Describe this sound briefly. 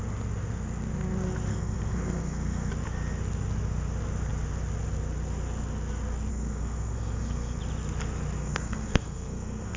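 Honeybees at a hive entrance: a steady, continuous low buzz from many bees flying and crawling at once.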